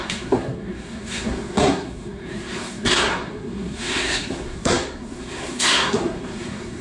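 Feet landing hard on a hardwood floor during explosive single-leg RDL-to-knee-drive reps: three sharp thumps a couple of seconds apart, with forceful breathy exhalations between them.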